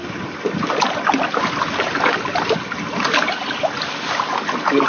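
Small waves slapping and splashing against the hull of a bass boat: a continuous run of irregular little splashes and knocks.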